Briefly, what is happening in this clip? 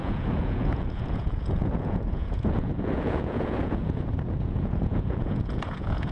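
Wind rushing over a GoPro Hero 3 Black's microphone on a downhill mountain bike at speed, with the rumble of the tyres on the dirt trail.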